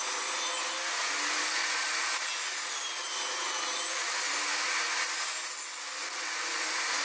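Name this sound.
table saw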